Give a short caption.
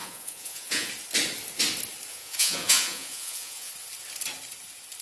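Jerk chicken sizzling on a charcoal grill.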